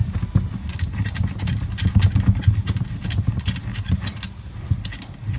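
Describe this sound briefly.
Small metallic clicks and scraping as steel nose parts are screwed by hand onto the front of a Gesipa cordless rivet gun.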